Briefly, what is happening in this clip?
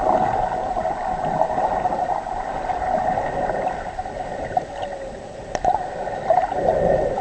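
Underwater ambience picked up by a submerged camera.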